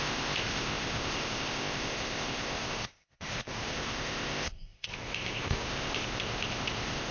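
Open-squelch static from an RTL-SDR receiver on narrowband FM with no signal on the channel: a steady, loud hiss. It cuts out briefly twice as the frequency is changed, with a few short clicks in between.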